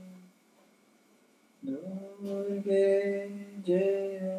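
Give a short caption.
A man chanting a mantra solo in long held notes, in three phrases separated by short breaths.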